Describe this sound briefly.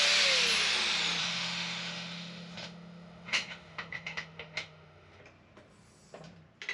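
Corded electric angle grinder grinding into a wooden log, its motor whine dipping and rising with the load.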